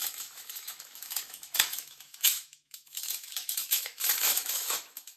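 Paper envelope being opened and handled, crinkling and rustling unevenly, with a sharp crackle about two seconds in and a denser stretch of rustling a second before the end.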